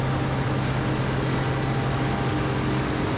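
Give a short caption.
Case IH 1680 combine's diesel engine running steadily while harvesting corn, a constant low hum over a wash of machine noise.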